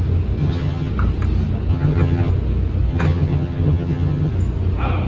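Steady low rumble of room noise in a large hall, with a few faint clicks and a brief murmur of voices near the end.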